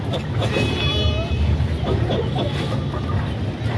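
Chickens clucking in short calls over a steady low rumble.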